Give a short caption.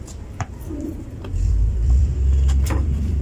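A basketball player's ball and feet on a dirt court: scattered sharp taps and knocks at an uneven pace.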